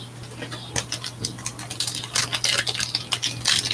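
Crinkling and crackling of a foil trading-card pack being handled and torn open: faint, rapid crackles begin about a second in and grow louder near the end.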